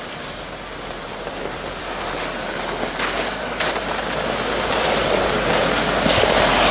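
UAZ Patriot SUV driving up through snow, its engine and tyres growing steadily louder as it comes close and passes.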